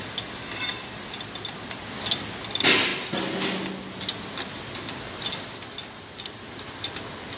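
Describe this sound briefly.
Steel spanners clinking on each other and on a cab shock absorber's mounting bolt as its nut is tightened: scattered metallic clicks and clinks.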